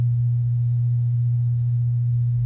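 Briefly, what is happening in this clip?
A steady low hum: one unchanging low tone, with nothing else heard over it.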